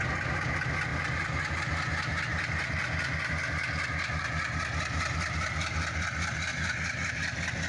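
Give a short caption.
ALCo-design WDM-3D diesel locomotive pulling away under power, its engine chugging with a steady low pulsing throb.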